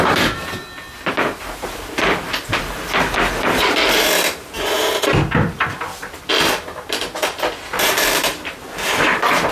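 Handling noise from a person in a small room: a roller shutter rattling as it is hauled up near the start, then irregular knocks, clicks and rustling from a desk chair and objects being moved about on a desk.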